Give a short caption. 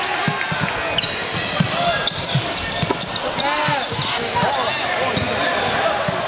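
Basketball game heard courtside in a large gym: a ball dribbling on the hardwood floor, sneakers squeaking in short sliding squeals, and a crowd of voices talking and calling around the court.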